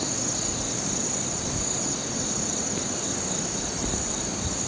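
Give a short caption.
Steady, high-pitched insect chorus, a continuous shrill trill.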